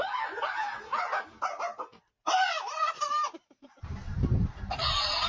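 Dog whining and yelping in two runs of high, rising-and-falling calls. About four seconds in, a short burst of low rumbling noise takes over.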